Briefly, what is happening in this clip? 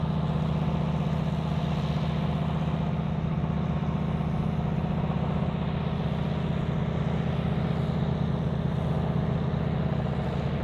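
Big articulated four-wheel-drive farm tractors ploughing, their large diesel engines running steadily under load while pulling reversible ploughs.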